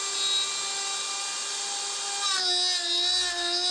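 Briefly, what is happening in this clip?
Router spindle of a MillRight Power Route desktop CNC running at 24,000 RPM, a steady high-pitched whine, while a single-flute carbide end mill cuts a pocket in aluminum.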